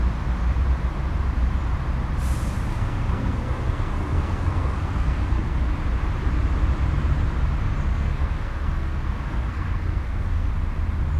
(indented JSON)
{
  "title": "Kangoeroepad, Zoetermeer",
  "date": "2010-10-13 17:13:00",
  "description": "Next to a big road",
  "latitude": "52.06",
  "longitude": "4.50",
  "timezone": "Europe/Amsterdam"
}